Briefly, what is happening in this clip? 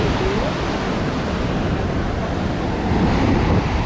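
Ocean surf breaking and washing up a sandy beach, a steady rushing, with wind on the microphone.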